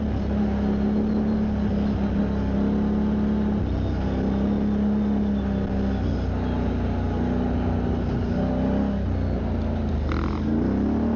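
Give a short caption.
Can-Am Outlander XMR 1000 ATV's V-twin engine running under throttle while riding.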